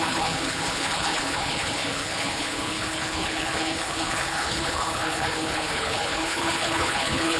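Hexacopter's electric motors and propellers whirring steadily in flight, several steady tones with the pitch dipping briefly about five and a half seconds in.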